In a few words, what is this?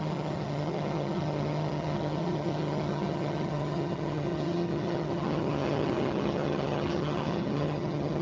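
drilling rig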